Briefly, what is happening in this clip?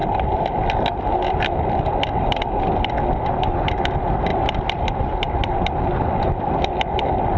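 Bicycle riding along, picked up by a bike-mounted action camera: steady rolling and wind noise with a constant patter of small rattling clicks.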